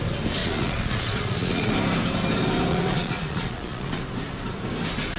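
A motor vehicle's engine running close by, with a steady low rumble over busy street noise.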